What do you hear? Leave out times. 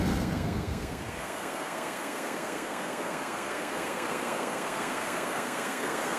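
Heavy sea swell breaking over shore rocks: a continuous rush of surf that swells and eases.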